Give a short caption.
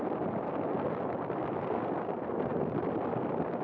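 Steady wind rushing over the microphone, an even noise with no distinct events.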